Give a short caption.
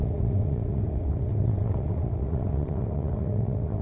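Rumble of a GE ET44AC diesel locomotive at the rear of a freight train, fading steadily as it moves away.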